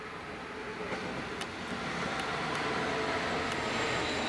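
Class 66 diesel-electric locomotive approaching and passing close by. Its two-stroke EMD V12 engine and its wheels on the rails grow steadily louder, with a few sharp clicks.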